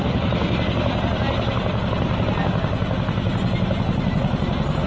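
Boeing CH-47 Chinook tandem-rotor helicopter flying past low, its two rotors beating in a rapid, steady rhythm.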